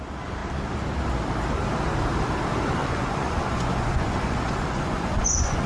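Steady outdoor background rumble and hiss, like distant traffic, with one short, high-pitched bird call about five and a half seconds in.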